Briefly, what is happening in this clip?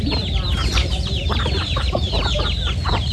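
A flock of chickens: chicks peeping in a continuous stream of short, high, falling calls, with hens clucking lower among them. A steady low rumble runs underneath.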